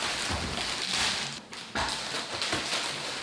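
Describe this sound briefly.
Thin plastic grocery bags rustling and crinkling as groceries are pulled out of them, with items knocking down onto a stone countertop now and then.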